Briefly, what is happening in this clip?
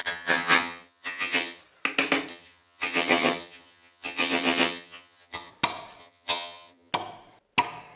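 Mortise chisel driven into a wooden board by rapid mallet blows, chopping out a mortise. The blows come in quick bursts of several strikes with short pauses between, each strike with a hollow woody ring.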